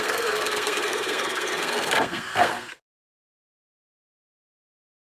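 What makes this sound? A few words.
power drill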